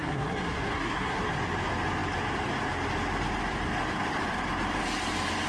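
ScotRail Class 158 diesel multiple unit running with a steady diesel engine rumble as it draws to a stop alongside the platform. About four and a half seconds in, a hiss joins it for a couple of seconds.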